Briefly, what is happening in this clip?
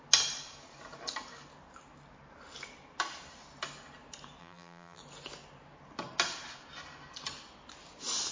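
Close-miked eating of thick noodle soup: a metal spoon clicking against a ceramic bowl and broth sipped and slurped from the spoon, as a series of short, separate sounds over a faint steady low hum.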